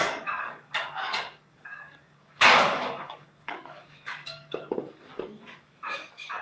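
Serving spoon scraping and clinking against a ceramic serving bowl as rice is dished out, with one louder clatter about two seconds in.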